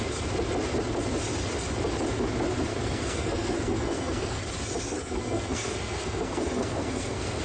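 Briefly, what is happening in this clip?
Loaded coal hopper wagons of a long freight train rolling past on a curve: a steady, loud rumble of steel wheels on rail. Brief high squeals from the wheels come and go several times, as flanges grind against the curving rail.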